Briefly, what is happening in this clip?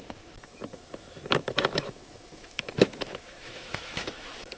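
Scattered small clicks, knocks and rustles of gear being handled at the front of a plastic pulk sled.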